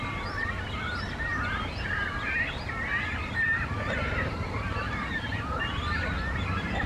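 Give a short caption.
Great cormorant nesting colony: a dense, continuous chatter of many short, high calls overlapping one another.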